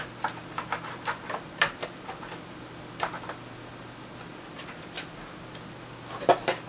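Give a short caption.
Birman cats scratching and batting at a cardboard box: irregular sharp scratches and taps, some single and some in quick clusters.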